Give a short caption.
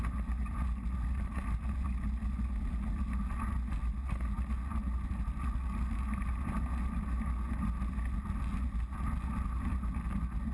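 Mountain bike tyres rolling over crunchy, slushy snow and ice, a steady loud rumble with wind on the microphone.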